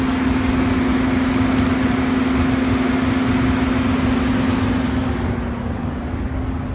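Nissan SUV idling with its air-conditioning fan running: a steady hum under a hiss of air. It gets somewhat quieter about five and a half seconds in.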